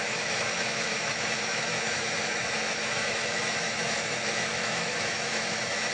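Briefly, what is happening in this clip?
Steady loud running noise of aluminothermic rail-welding equipment at work, holding even without a break in pitch or level.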